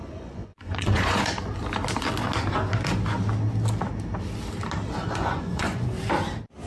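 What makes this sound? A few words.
food packaging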